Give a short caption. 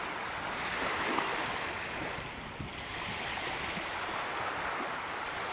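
Ocean surf at low tide.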